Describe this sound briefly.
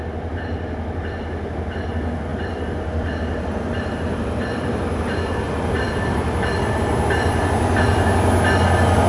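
NJ Transit PL42AC diesel-electric locomotive approaching and passing.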